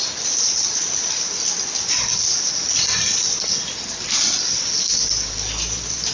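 Rain falling, a steady hiss with a few slightly louder moments.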